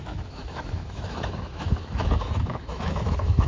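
Boots crunching through snow at a steady walking pace, with a plastic sled sliding along the snow behind.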